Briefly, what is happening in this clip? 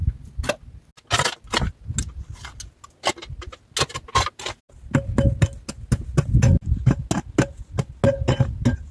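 Loose stones and gravel clicking and knocking under a person's hands and boots as he crawls and clambers through a rocky shelter entrance.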